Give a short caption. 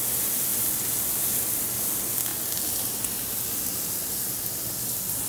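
Shredded cabbage and carrot slaw sizzling in butter oil and sauces on a hot Griddle Master griddle top, a steady hiss as the cabbage fries and steams.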